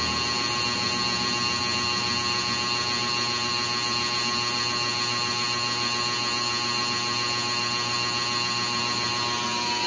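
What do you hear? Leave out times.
Steady electrical hum with a buzzy, many-toned sound, unchanging in level.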